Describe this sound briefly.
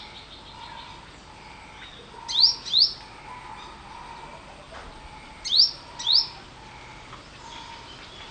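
Olive-backed sunbird calling.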